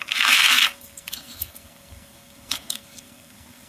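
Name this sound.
rustling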